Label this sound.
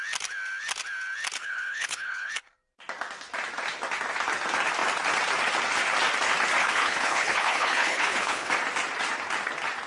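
camera shutter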